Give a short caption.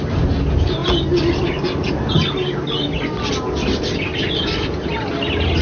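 A flock of exhibition budgerigars chirping and chattering, with many short overlapping warbled calls.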